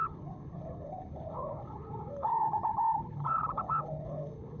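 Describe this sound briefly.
Zebra dove (perkutut) of the crossbred Bangkok type singing.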